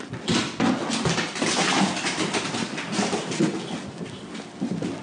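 Puppy being riled up into play: scuffling and rustling with small whimpering sounds from the puppy.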